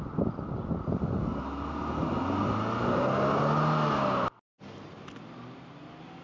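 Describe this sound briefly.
Wind buffeting the microphone over a vehicle engine, which pulls up through the gears with rising pitch and grows louder.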